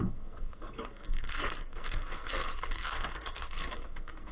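A foil trading-card pack being torn open and its wrapper crinkled: a run of crackling rustles from about a second in until about four seconds in, after a short low knock at the start.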